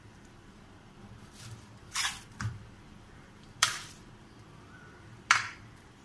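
Clinks and taps on stainless-steel plates as spiced potato mash is shaped into vada patties by hand: four sharp clinks, the two loudest about three and a half and five seconds in, each with a brief ring.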